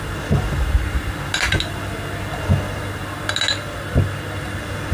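Spoon scooping ghee out of a bowl into a pan, clinking against the bowl: two sharp clinks about two seconds apart, with a few softer knocks between them.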